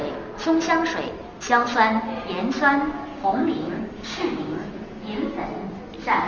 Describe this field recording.
P.A. system in a bus station in Shangdi-La, Deqen, Yunnan, China.